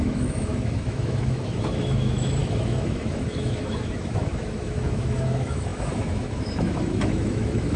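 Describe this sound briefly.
Steady rumble of vehicle engines and street traffic.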